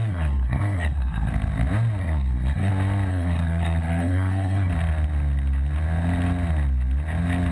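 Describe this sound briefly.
OS 55 AX two-stroke glow engine on a model aircraft, heard from close on the airframe, running at low to part throttle with its pitch repeatedly rising and falling as the throttle is worked.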